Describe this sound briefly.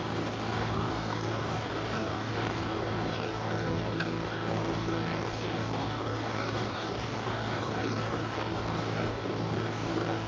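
Cessna 172's piston engine and propeller droning steadily inside the cabin, mixed with wind noise.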